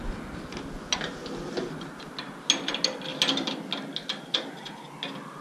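Irregular clicks and light knocks of a Whitco sliding screen door lock's metal and plastic parts being handled and pushed into place on the door edge.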